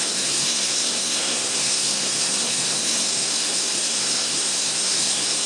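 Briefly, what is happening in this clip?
Steady loud hiss of running factory machinery.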